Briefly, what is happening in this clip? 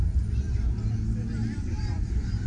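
Crowd chatter from many people talking at once over a steady low rumble, with no single sound standing out.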